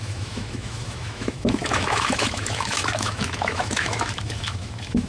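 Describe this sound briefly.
Bath water sloshing and dripping in a plastic tub as a dog is sponged down with a soapy sponge.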